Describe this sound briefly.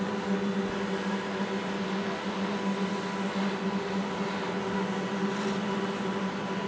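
GOMACO slipform concrete paver running as it lays a slab: a steady machine drone with a strong low hum and several fainter steady tones above it.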